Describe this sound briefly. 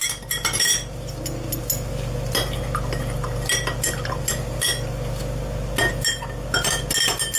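Metal teaspoons stirring food-colouring solutions in drinking glasses, clinking against the glass in quick runs of taps with short pauses between, each tap ringing briefly. The dye is being dissolved in hot water.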